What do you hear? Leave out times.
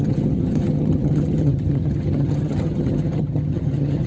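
Cabin noise of an Airbus A320-family jet on its landing rollout: a loud, steady rumble of engines and wheels on the runway, with its ground spoilers raised to brake.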